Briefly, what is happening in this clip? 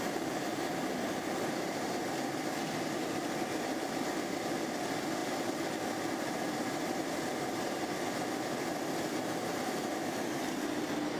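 Large auto tool change CNC router running.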